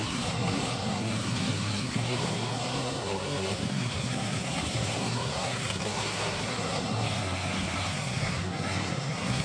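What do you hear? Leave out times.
Engines of several six- and eight-cylinder demolition derby cars revving hard, their pitch rising and falling, with a few sharp bangs from the cars hitting one another.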